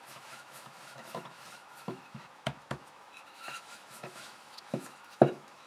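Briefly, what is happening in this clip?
Hands handling bread dough on a floured worktop.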